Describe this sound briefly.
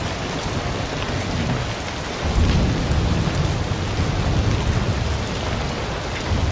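Steady rain hiss.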